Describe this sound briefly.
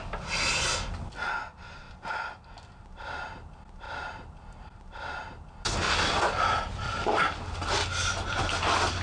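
A person breathing hard while crawling, with scraping and rubbing against a gritty floor and clutter.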